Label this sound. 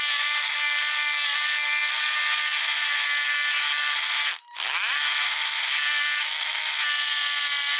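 engraving pen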